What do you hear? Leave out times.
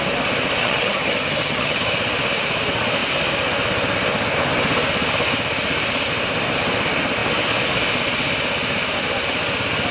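AgustaWestland AW139 helicopter's twin turboshaft engines and main rotor running on the ground, a loud, steady turbine whine and rotor rush, with the aircraft kept turning for a hot load.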